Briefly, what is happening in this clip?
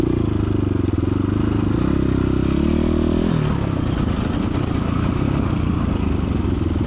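Dirt bike engine being ridden, its pitch rising and falling over and over as the throttle is opened and closed, with some rattling along with it.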